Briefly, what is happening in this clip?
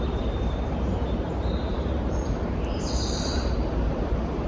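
Woodland ambience.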